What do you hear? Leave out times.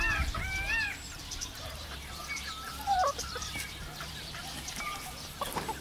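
Chickens calling and clucking.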